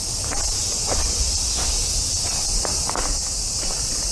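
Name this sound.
insects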